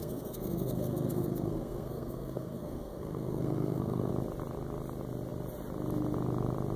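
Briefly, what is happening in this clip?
Tabby cat purring steadily as it is scratched under the chin and on the head, a contented purr.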